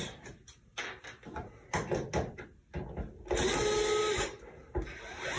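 Cordless electric screwdriver motor running for about a second as it backs screws out, then briefly again near the end, with small clicks and scrapes of handling before it.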